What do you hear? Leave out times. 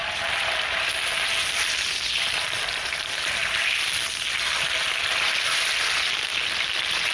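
Steak sizzling in hot olive oil on a Petromax fs56 griddle.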